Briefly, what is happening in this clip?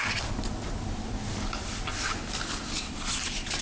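Tarot cards being handled and laid out on a table: faint rustles and light taps.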